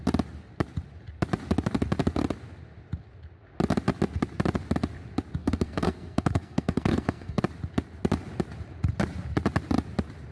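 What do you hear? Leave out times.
Aerial fireworks display: shells bursting in rapid volleys, a dense run of sharp bangs and crackles.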